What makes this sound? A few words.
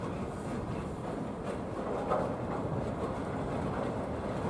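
freight train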